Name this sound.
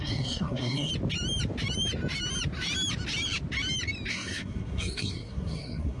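gull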